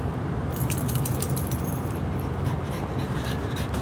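Small metal pieces jingling in a quick run of light clinks from about a second in, with a few more near the end, over a steady low background rumble.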